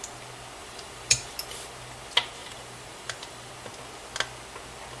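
About half a dozen faint, sharp, irregularly spaced clicks of a metal pick and tweezers against an Apple Watch's logic board as a small metal heat-sink shield is prised off it.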